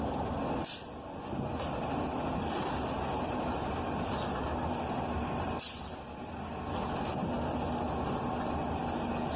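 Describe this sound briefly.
Ride inside a city transit bus with a Cummins Westport ISL G natural-gas engine and Allison B400R automatic transmission, heard while the bus is under way.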